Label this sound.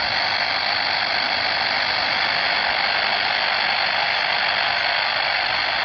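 jet airliner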